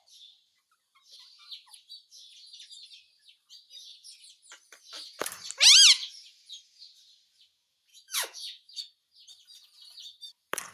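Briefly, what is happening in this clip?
Indian ringneck parakeet vocalizing: a handful of loud, short, shrill calls, each rising and falling in pitch.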